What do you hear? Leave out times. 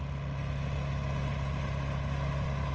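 Vintage tractor engine running steadily under load as it pulls a weight sled slowly in first gear, its loudness building a little.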